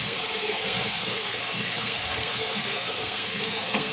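Breaded chicken pieces deep-frying in hot oil: a steady, even sizzling and bubbling. This is the frying sound the cook reads as the sign that the chicken is crisp and ready.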